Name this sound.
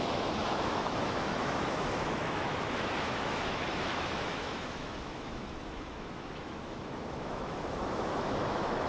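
ocean surf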